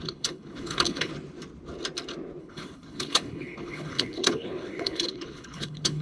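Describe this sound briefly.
Hands handling plastic and metal parts in a car's engine bay: irregular clicks, taps and small rattles of clips, connectors and intake pieces being worked loose and moved.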